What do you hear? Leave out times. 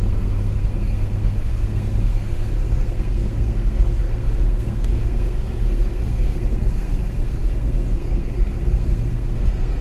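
Dodge Power Wagon's V8 engine running steadily as the truck creeps along a snow-covered track: a continuous low rumble picked up by a camera mounted on the side mirror.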